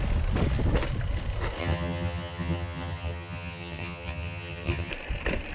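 Wind buffeting the microphone of a riding cyclist's action camera, a steady low rumble with tyre and road noise from the moving bicycle and a few sharp clicks.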